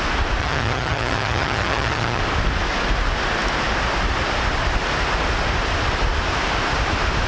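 Steady rushing wind noise on the microphone of a camera moving at speed, a hiss over a deep buffeting rumble.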